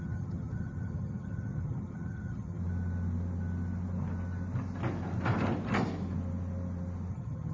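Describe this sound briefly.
Distant Komatsu amphibious excavator's diesel engine running steadily.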